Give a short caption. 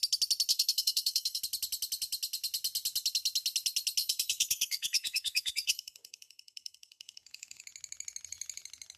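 Blue lovebird singing 'ngekek': long, very rapid, high-pitched chattering trills delivered in bouts with short pauses between them.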